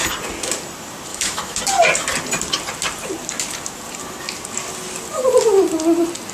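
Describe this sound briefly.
Schipperke whimpering.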